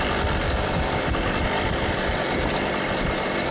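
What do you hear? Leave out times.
An engine idling steadily.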